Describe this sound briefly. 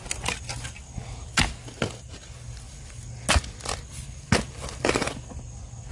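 Steel garden spade digging a planting hole.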